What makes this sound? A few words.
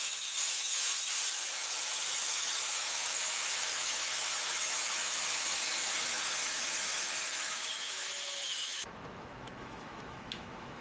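angle grinder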